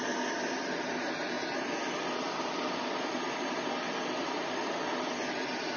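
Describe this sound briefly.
Gas soldering torch burning with a steady hiss while it heats a copper pipe joint for soft soldering with tin solder wire.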